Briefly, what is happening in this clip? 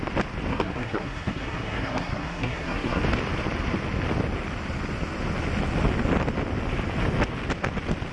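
Wind rushing and buffeting over the microphone of a motorcycle moving at speed, with road noise underneath.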